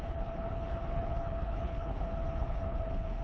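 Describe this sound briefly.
A 3,000-watt electric bike's motor whining steadily at cruising speed, with wind rushing over the microphone.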